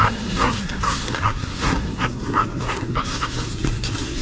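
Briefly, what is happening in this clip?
A dog panting in quick, short breaths.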